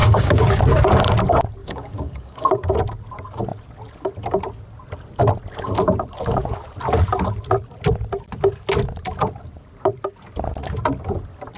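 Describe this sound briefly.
Wind buffeting the microphone and water slapping against a small outrigger boat on choppy sea.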